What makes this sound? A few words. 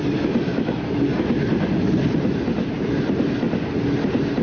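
passenger train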